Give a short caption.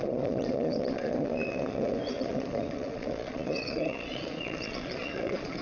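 Flat bristle brush scrubbing acrylic paint across a stretched canvas in repeated strokes, a soft scratchy rasp. Small bird chirps sound in the background.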